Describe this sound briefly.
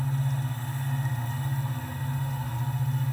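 HO-scale model train hauling a string of ore hopper cars: a loud, steady low hum that swells and eases gently as the train rolls by.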